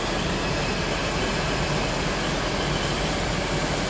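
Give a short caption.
Paddy rice pouring in a steady stream off the head of a rubber conveyor belt into a boat's cargo hold: a continuous, dense hiss of falling grain, with the conveyor's drive running as a low hum underneath.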